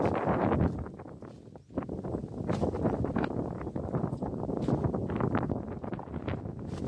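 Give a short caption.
Strong wind buffeting a phone's microphone in uneven gusts.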